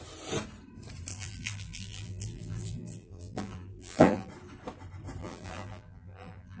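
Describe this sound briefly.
A motorcycle's plastic body panel being handled and turned over by hand: irregular rustling, scraping and light knocks of plastic, with one sharper knock late on.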